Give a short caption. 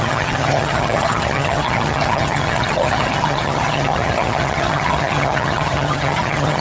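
Shallow clear brook babbling over rocks.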